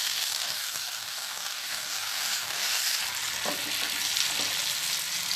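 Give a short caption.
Curry leaves, ginger and cashews dropped into hot ghee and oil in a small steel pan, breaking at once into a loud, steady sizzle as the tempering fries, with a few sharp pops.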